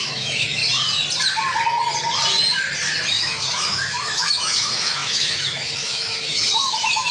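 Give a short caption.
Zebra dove (perkutut) cooing in repeated short, pulsed phrases, over dense high chirping and squawking from other birds.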